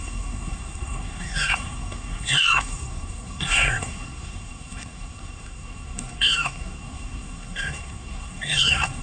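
Newborn kitten mewing: about six short, high-pitched cries, each falling in pitch, the loudest about two and a half seconds in.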